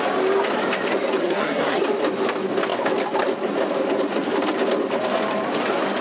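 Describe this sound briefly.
Rally car's engine running hard, heard from inside the cabin, with gravel clattering and knocking against the car as it drives a loose gravel stage.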